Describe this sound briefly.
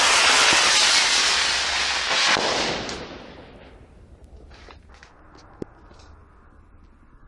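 Small amateur rocket motor (F10) firing on a test launch.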